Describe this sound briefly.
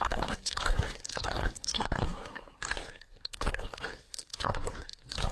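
Close-miked ASMR trigger sounds.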